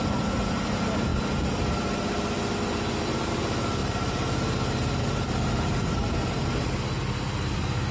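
Network cable production line running: a steady mechanical hum of motors and winding gear, with a thin steady whine that fades out about six seconds in.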